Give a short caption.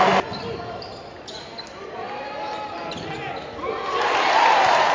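Basketball game sound in an arena: crowd noise with sneakers squeaking on the hardwood court and the ball bouncing.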